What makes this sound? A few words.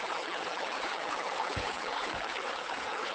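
running water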